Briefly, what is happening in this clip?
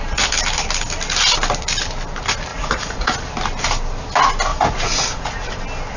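Irregular clicks, taps and crinkles of shrink-wrapped trading-card boxes being handled and set down, with scattered sharper clicks.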